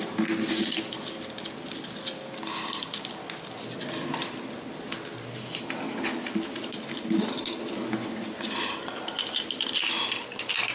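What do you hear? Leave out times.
Light plastic clicks and rattles of a computer mouse being handled and put back together, its circuit board and shell parts knocking and snapping.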